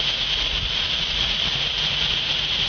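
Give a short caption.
Hurricane wind gusting outdoors over a steady high hiss, with the wind buffeting the microphone in low rumbles.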